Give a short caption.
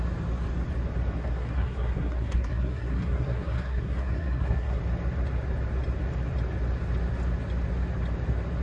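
Vintage tractor engine idling steadily close by, with an even low, fast throb.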